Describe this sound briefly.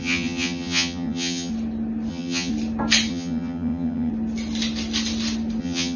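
Kitchen knife cutting pieces from an onion held in the hand over a pot: many irregular short, crisp cuts. A steady low hum runs underneath.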